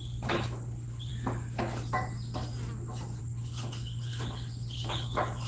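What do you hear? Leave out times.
Scattered metallic clinks and knocks of a wrench and parts being handled around a mower's clutch and drive pulleys while a drive belt is worked on, over a steady low hum.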